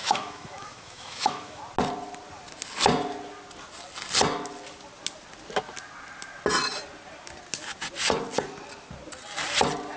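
Meat cleaver chopping an onion into wedges on a thick round wooden chopping board: about a dozen sharp knocks, roughly one a second and unevenly spaced, each with a short ringing after it.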